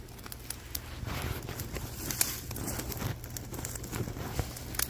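Small fire of cardboard and wood crackling, with irregular sharp pops and rustling as it is fed more sticks and paper.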